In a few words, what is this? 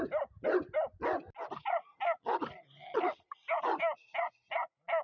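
puppy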